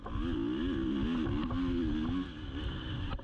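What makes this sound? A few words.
dirt bike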